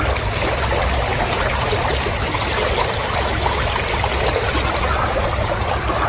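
Shallow limestone spring creek flowing steadily, an even rushing of water.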